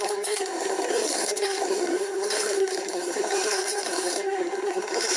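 Coloured pencil scratching on paper as an area is shaded in, faint, swelling and fading with the strokes. A steady faint hum lies under it, and one sharp click sounds about two-thirds of half a second in.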